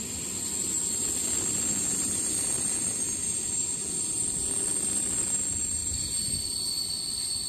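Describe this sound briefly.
EP07 electric locomotive and its passenger coaches passing at speed: wheels rumbling over the rails with a steady high-pitched whine.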